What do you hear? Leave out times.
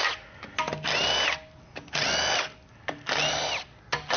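Impact wrench spinning the oil-pan bolts out of a TH350 automatic transmission, one bolt after another.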